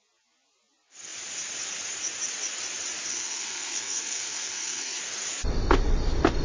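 Crickets chirring in a steady high chorus, starting after about a second and a half of silence. About five and a half seconds in, footsteps start coming down a staircase, a little under two steps a second.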